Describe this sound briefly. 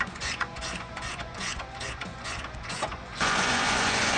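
A ratchet wrench clicking quickly and evenly as it runs a nut onto a shock absorber's upper mount.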